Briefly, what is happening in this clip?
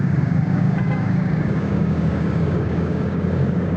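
Motorbike and scooter engines running steadily at low speed in a convoy, heard from the back of one of the bikes, with a continuous low drone.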